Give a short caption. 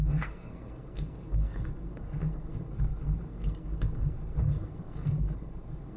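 Light clicks, taps and dull bumps as fingers work a 2.5-inch laptop hard drive loose from the plastic chassis of an Nvidia Shield TV Pro.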